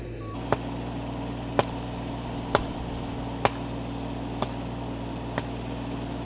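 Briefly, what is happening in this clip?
Diesel engines of earthmoving machines running.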